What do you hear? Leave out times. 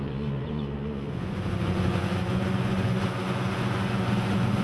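Twin Volvo Penta 4.3-litre V6 inboard engines of a Cruisers Yachts 280 CXi running steadily at planing speed.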